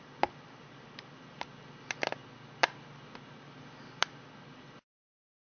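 About eight sharp, irregularly spaced small clicks over a faint hiss, a few bunched together just after two seconds in; the sound cuts off to dead silence about five seconds in.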